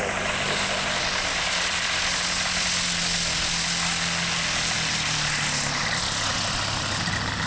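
Propeller engine of a large-scale radio-controlled Pilatus PC-6 Porter model, a steady drone as it flies in low to land on grass; its pitch drops a little about five seconds in.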